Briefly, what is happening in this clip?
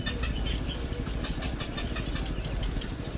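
Egret chicks in the nest giving rapid clicking chatter in long runs, with a high thin call in stretches, over a steady low rumble.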